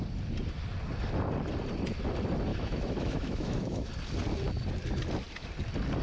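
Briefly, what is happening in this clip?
Wind buffeting the microphone of a camera on a mountain bike descending fast, with the bike rattling and knocking over rough dirt trail.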